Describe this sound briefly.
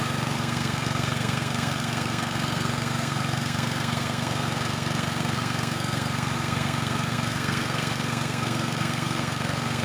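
Small petrol engine driving a gold-dredging suction pump, running steadily at a constant speed.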